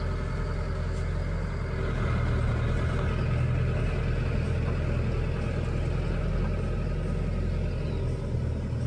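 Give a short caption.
Heavy diesel engines of a dumper truck and a backhoe loader running steadily.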